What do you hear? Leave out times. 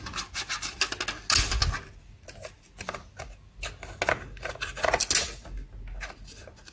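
A DDR4 SO-DIMM laptop memory module being fitted into its slot under a thin plastic insulating sheet: scattered clicks, scrapes and crinkles of handling, with a few sharper clicks.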